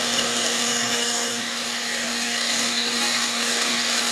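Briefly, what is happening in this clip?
Bandsaw running and cutting a curve through a thick wooden board: a steady motor hum under the noisy rasp of the blade in the wood.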